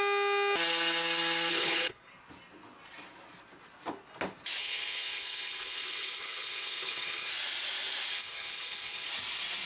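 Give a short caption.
A handheld rotary tool whining at a steady high pitch while working the edge of a dash panel.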